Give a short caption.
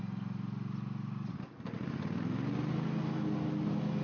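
Engine of a 2011 Hustler Super Z zero-turn mower running at full speed with a steady note, out of sight.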